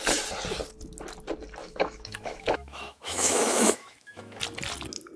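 Close-miked mukbang eating sounds: slurping and chewing of jjajangmyeon, black bean sauce noodles. Wet mouth noises and small clicks, with louder stretches at the start and about three seconds in.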